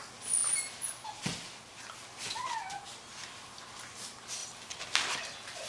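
Golden Retriever / Labrador Retriever mix puppy playing with plush toys on a couch: rustling and scuffling as it grabs at them, with a couple of short squeaks, one near the start and a wavering one about two and a half seconds in.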